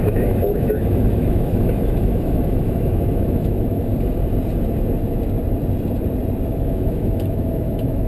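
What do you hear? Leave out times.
Cab noise inside a 2005 Chevrolet C4500 ambulance at highway speed: a steady rumble of its Duramax diesel engine and the road.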